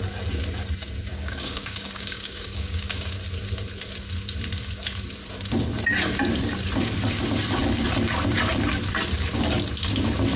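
Sliced garlic sizzling in hot oil in a wok. From about five and a half seconds in, a metal spatula stirs it around the pan, adding scrapes and clicks and making the frying louder.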